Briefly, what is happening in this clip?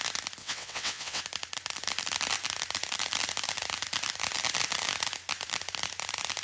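Consumer ground fireworks crackling and popping in rapid, continuous bursts.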